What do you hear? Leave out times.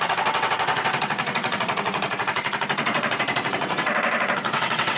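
Power hammer pounding an 18-gauge sheet-metal panel in a fast, continuous rattle of strokes as the metal is shrunk.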